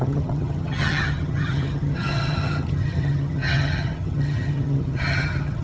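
A woman breathing hard from exertion, with about five forceful, noisy breaths a second or so apart, over a steady low background rumble.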